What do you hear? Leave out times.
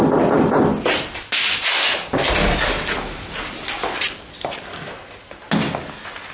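Doors shutting and footsteps: a string of thuds and clicks.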